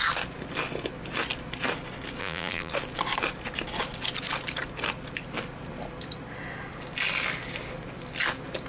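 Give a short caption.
Close-miked eating: chewing and biting with many sharp crunches, as of crispy batter-fried squid rings and hot dog coating, mixed with softer wet mouth sounds of chewy rice cakes.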